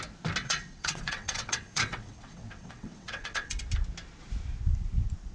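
Aluminium ladder clicking and knocking under someone's feet as they climb it: a quick string of sharp metallic clicks, a second cluster about three seconds in, then a low rumble.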